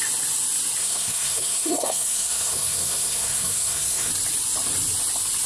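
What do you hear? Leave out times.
Steady rush of water running from a tap into a sink.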